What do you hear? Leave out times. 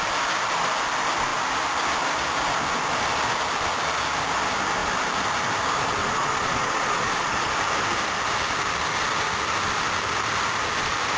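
HO-scale model train running on the layout.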